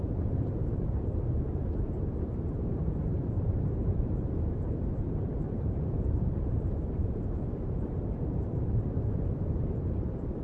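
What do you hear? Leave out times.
Steady low rumbling noise, even and unbroken, with no tones or rhythm: the masking sound bed of a subliminal track, under which the affirmations are hidden.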